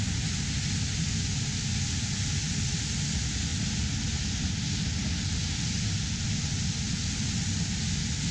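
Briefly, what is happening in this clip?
Versatile RT520 combine harvester running steadily as it harvests corn, a dense, even machinery noise.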